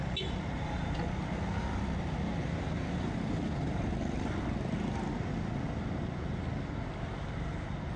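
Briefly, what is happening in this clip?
City street traffic heard from a moving motorcycle: a steady engine and road rumble.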